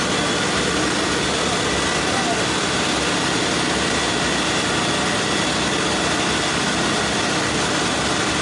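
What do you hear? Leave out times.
Car wash air-dryer blowers running.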